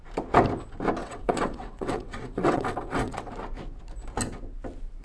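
Dense, irregular clatter and knocking of hand tools and loose car body parts while a car bonnet is being unbolted and removed. The pace is quickened by a timelapse. A steady low hum runs underneath.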